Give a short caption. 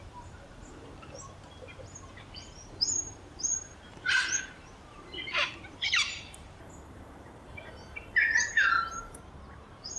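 Wild birds chirping and calling in short, scattered phrases over a quiet bush background, with a few sharper chirps standing out.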